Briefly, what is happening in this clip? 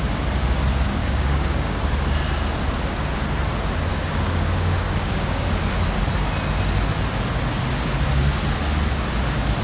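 Outdoor city background noise with traffic.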